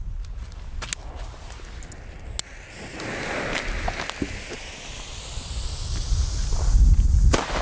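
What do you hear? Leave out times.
Two WECO cubic cannon-cracker firecrackers going off.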